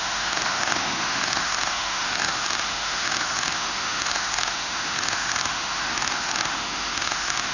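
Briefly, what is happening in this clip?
N-gauge model train, a KATO ED79 electric locomotive hauling ten passenger cars, rolling past on TOMIX plastic-roadbed track: a hissing rumble of small wheels with rapid clicking.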